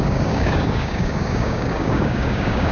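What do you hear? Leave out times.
Wind rushing over a GoPro's microphone during a ski descent, mixed with skis sliding on groomed snow.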